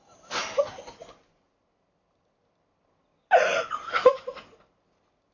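A woman's excited gasps and breathy laughter, muffled behind her hand, in three short bursts with the loudest near the end.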